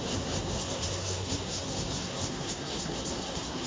金樽遊憩區, Donghe Township - Cicadas sound
Cicadas sound, Sound of the waves, Traffic Sound
Zoom H2n MS +XY
Donghe Township, 花東海岸公路113號, 8 September 2014